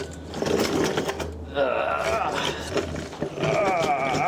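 A tight, rusty 17 mm lower ball joint fastener creaking and squealing as a breaker bar and socket force it loose. It makes several drawn-out, wavering creaks, the longest two in the second half.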